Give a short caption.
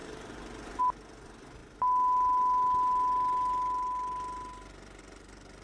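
Film countdown-leader beeps.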